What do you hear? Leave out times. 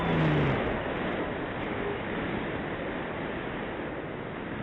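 Electric motor and propeller of a Sky Climber RC glider running hard, heard through an onboard camera's microphone buried in wind and prop-wash noise.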